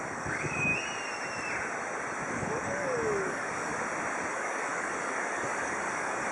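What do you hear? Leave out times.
Wind blowing over a compact camera's built-in microphone: a steady rushing hiss with small gusts.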